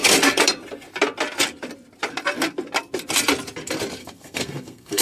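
Hand tools clicking and scraping on the tractor's parts in quick, irregular bursts while working at a stuck fastener in a cramped spot.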